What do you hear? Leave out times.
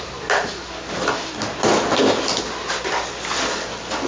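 Packing tape being picked at and torn off a cardboard shipping box, and the flaps pulled open: an irregular run of scratches, rips and knocks.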